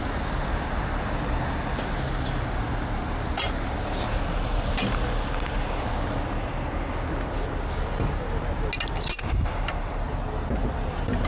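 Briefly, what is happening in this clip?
Steady freeway traffic and heavy-vehicle noise, with a few sharp metal clinks and knocks from rigging chain and shackles being carried and handled.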